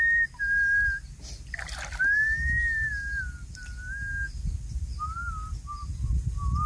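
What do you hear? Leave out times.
A person whistling a wandering tune: single clear notes that slide up and down, in short phrases with pauses between them.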